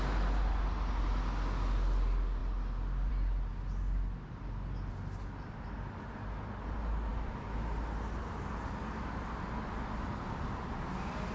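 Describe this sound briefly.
Street traffic passing on a road.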